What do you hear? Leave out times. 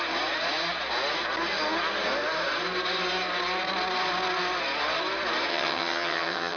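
Motocross motorcycle engines revving and shifting as the bikes race past, their pitch repeatedly climbing and dropping, with the thin sound of a Super 8 film camera's microphone.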